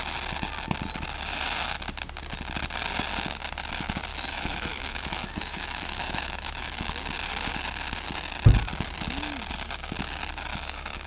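Fireworks crackling steadily with many small pops, and one sharp, much louder thump about eight and a half seconds in.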